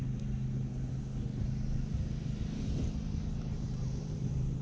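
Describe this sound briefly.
A steady low motor hum, with an uneven low rumble of wind on the microphone.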